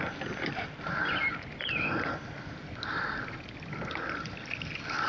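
Splashing and gurgling at the river's surface as the fishing line is drawn in, swelling in pulses about every three-quarters of a second. A brief high chirp sounds about one and a half seconds in.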